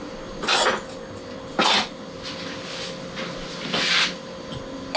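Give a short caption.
Glass canning jars and utensils clinking and clattering on a kitchen counter while chicken is raw-packed into the jars: scattered sharp knocks.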